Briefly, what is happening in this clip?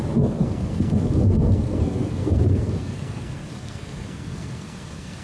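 Thunder rumbling in a long, rolling peal with several louder swells.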